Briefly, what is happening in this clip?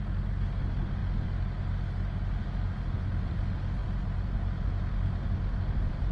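Vehicle engine idling steadily with a low hum.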